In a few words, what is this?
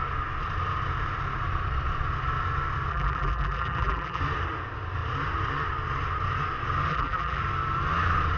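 snowmobile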